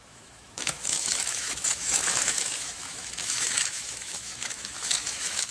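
A stylus point scratching over vellum tracing paper, with the sheet crinkling, as a design is traced through white graphite transfer paper onto a board. It starts about a second in after a brief quiet moment, a dry, uneven scratching that varies in strength.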